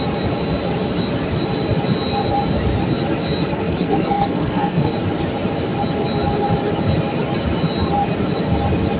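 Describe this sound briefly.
Steady drone of basement plant-room machinery, a continuous rushing noise with several faint steady whining tones on top.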